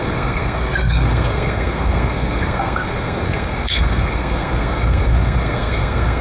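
Outdoor ambience: a low rumble that swells and fades, with faint chirps and one sharp click about four seconds in.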